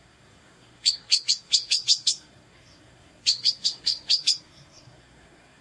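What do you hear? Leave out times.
Female brown-throated sunbird (kolibri kelapa) calling.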